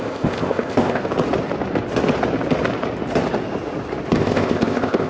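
Many fireworks going off together: a dense, unbroken crackle of overlapping bangs and pops, with a few sharper bangs standing out and the barrage thickening in the second half.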